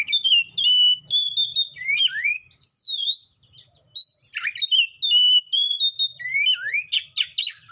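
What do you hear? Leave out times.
Oriental magpie-robin singing: loud, rapid strings of varied whistled notes sweeping up and down, in long bursts broken by a few short pauses.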